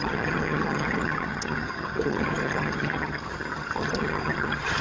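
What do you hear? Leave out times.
Scuba regulator breathing underwater, heard through a GoPro's waterproof housing: bubbling and gurgling throughout.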